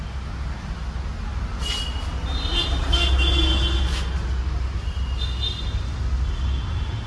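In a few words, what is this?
car horn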